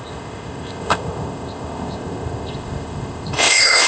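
A putter striking a golf ball: one light, sharp click about a second in. Near the end a loud rush of breathy noise sets in.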